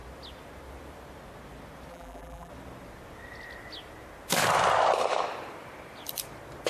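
Two shots about two and a half seconds apart from an original 1863 Remington New Model Army cap-and-ball revolver. It is firing a 24-grain charge of 2F Swiss black powder in replica combustible cartridges, and each report echoes off briefly. A pair of sharp metallic clicks falls between the shots as the single-action hammer is cocked.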